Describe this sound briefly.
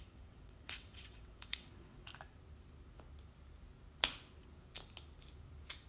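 A kitchen knife cuts through a raw chestnut's hard outer shell against a wooden cutting board.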